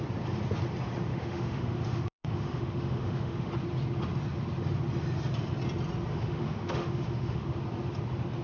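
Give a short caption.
Steady low engine drone with a constant hum, from a running motor or vehicle engine, with a few faint knocks of bricks being handled.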